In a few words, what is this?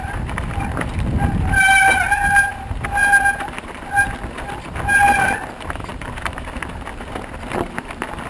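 bicycle brake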